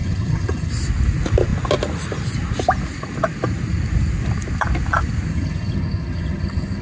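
Wood fire crackling under a large metal pot: irregular sharp pops, the loudest about four and a half seconds in, over a low steady rumble.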